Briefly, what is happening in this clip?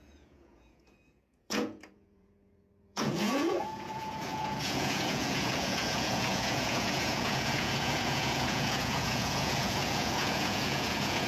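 Belt-driven 24-inch atta chakki (flour mill) on a 10 HP electric motor being switched on.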